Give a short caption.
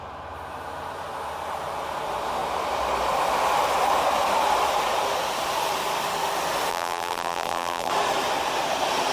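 Two coupled Class 69 electric multiple units (69D+69D) passing close by.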